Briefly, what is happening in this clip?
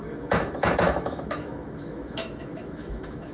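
Glass jar and spoon being handled.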